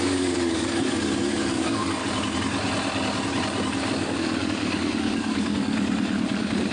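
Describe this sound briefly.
Suzuki GSX-R1100 WP's liquid-cooled inline-four, breathing through a full Yoshimura exhaust, is started on the button and catches at once.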